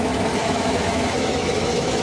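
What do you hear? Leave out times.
A pressure washer sprays with a steady high hiss.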